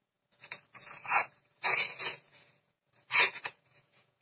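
Paper cupcake liner being torn and peeled away from a set dark chocolate cup, in four short rips about a second apart, the first about a second in.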